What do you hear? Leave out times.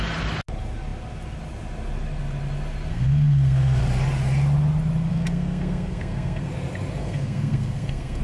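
Mercedes-Benz C63 AMG Black Series' 6.2-litre V8, tuned to a claimed 750 hp, running at low speed with its exhaust note rising and falling.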